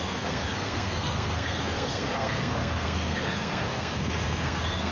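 Birds chirping faintly in short scattered calls over a steady low outdoor background hum.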